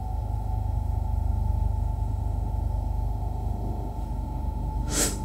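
A quick slurp of brewed coffee from a cupping spoon, sucked in with air, once about five seconds in, over a faint steady room hum.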